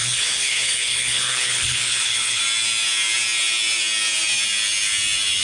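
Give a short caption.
Corded angle grinder with a cutting disc running continuously as it cuts through aluminum siding.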